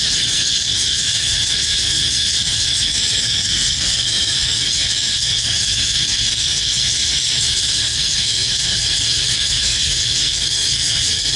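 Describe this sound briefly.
Cicadas singing in a steady, unbroken high-pitched chorus, over a low background rumble.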